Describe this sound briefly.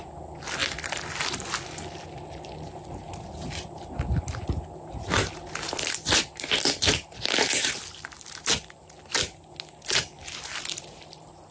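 Glossy slime with small beads mixed in being squeezed, stretched and folded by hand, giving irregular sticky pops and clicks.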